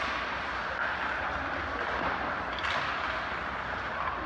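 Ice hockey play: steady rink noise with four sharp knocks of stick and puck, about a second apart.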